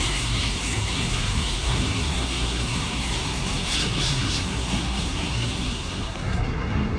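Water jetting from a hose spray nozzle onto the fins of a rooftop package air-conditioning unit's condenser coil, a steady rushing spray, rinsing the coil clean.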